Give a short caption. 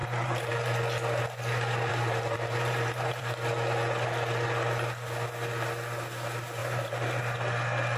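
Electric meat grinder running with a steady motor hum while raw chicken heads and necks are fed in and ground, the grinding noise rising and falling irregularly over the hum.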